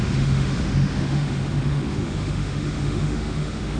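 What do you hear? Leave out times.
Steady low machine hum with a rumble underneath, holding an even pitch throughout.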